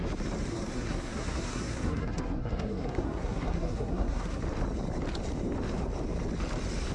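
Wind buffeting the microphone over mountain bike tyres rolling and sliding on a loose dirt and shale descent, with scattered clicks and rattles from the bike and stones.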